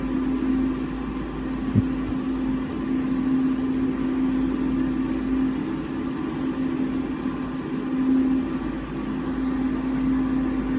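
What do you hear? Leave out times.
Steady hum of a small motor or fan running, with one constant droning pitch and a faint higher whine over it.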